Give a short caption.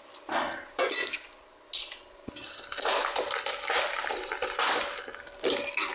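A hand mixing thick vada batter in a steel bowl.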